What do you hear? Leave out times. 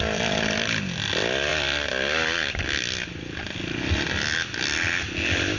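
Youth racing quad's engine running hard, heard on board, its pitch rising and falling over and over with throttle and gear changes. Frequent knocks and clatter come from the machine bouncing over rough trail.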